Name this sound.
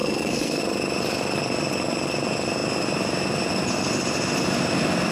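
vehicle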